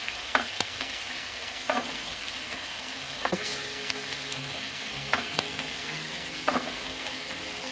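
Chopped onion, capsicum and tomato sizzling in hot mustard oil in a metal kadai, a steady frying hiss with a few short clicks every second or so.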